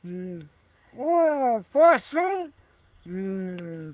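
A man's voice speaking in four drawn-out phrases whose pitch rises and falls, with short pauses between them.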